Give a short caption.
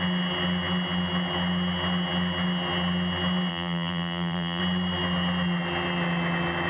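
Rotor Concept HPQ1 quadcopter's electric motors and propellers running in flight: a steady loud hum with a high whine above it, the pitch shifting slightly now and then as the motors adjust.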